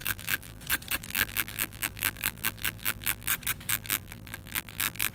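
Trigger spray bottle pumped quickly, misting water onto a paper towel in faint, even spritzes, roughly five a second.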